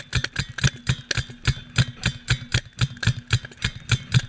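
Paintball marker firing rapidly: a fast run of sharp pops, several a second, with no break.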